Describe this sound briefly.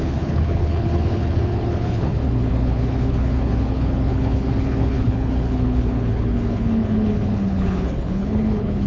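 Scania N230UD OmniCity double-deck bus's five-cylinder 9-litre diesel, heard from inside the passenger saloon, pulling away through its gears. The engine note climbs and drops back at each gear change.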